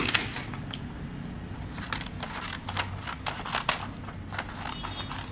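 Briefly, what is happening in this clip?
Scissors snipping through a paper sewing pattern, a run of short sharp cuts with the paper rustling as it is handled.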